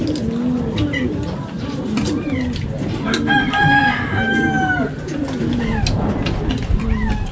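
A rooster crows once, a long call about midway through that drops in pitch as it ends. Light clicks of spoons on plates are heard alongside.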